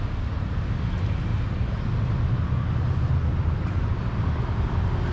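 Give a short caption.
City street traffic.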